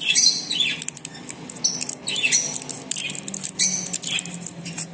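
Vitamin E capsules being pressed out of a foil blister pack, the foil and a plastic bag crinkling, while small parrots chirp in the background.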